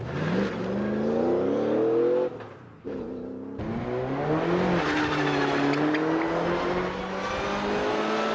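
Race car engines revving hard while the cars spin donuts on tarmac, with tyres squealing. For the first two and a half seconds a rising engine note comes from the Camaro-bodied touring car, then it cuts off sharply. About a second later an open-cockpit Peugeot racer's engine is held at high revs over steady tyre squeal, climbing again near the end.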